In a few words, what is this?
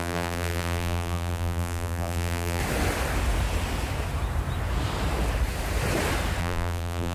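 ocean waves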